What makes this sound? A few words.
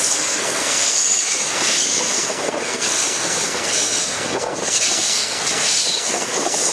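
freight train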